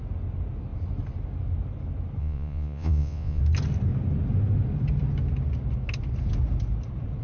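Low rumble of a car's engine and tyres heard from inside the cabin while driving slowly, with a few scattered light clicks and knocks, the strongest about two and a half to three and a half seconds in.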